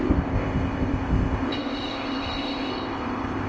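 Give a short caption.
Outdoor city ambience.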